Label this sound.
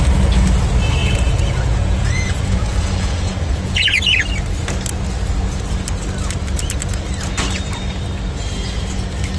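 budgerigar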